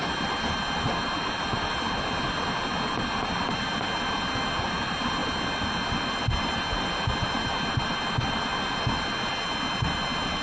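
Room noise: a steady hiss with a faint steady electrical whine, broken by about a dozen scattered soft low thumps, the loudest about six seconds in.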